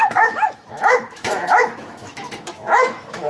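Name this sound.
dog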